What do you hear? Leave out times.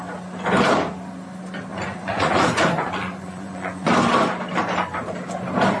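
Komatsu PC400 excavator's six-cylinder diesel engine running with a steady hum, under frequent irregular clanks and knocks as the boom, arm and bucket are worked.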